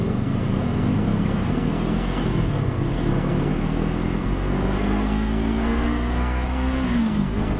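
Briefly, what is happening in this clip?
Yamaha R3 sport bike's 321 cc parallel-twin engine running while riding, its note rising and falling repeatedly with throttle and gear changes.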